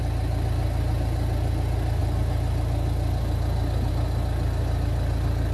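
Car engine idling, heard from inside the cabin as a steady low hum.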